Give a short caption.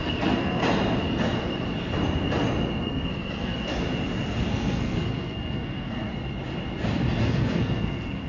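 R160 subway train pulling out of the station into the tunnel: steel wheels rumbling on the rails with a steady high squeal over the top, dying away as the last car leaves.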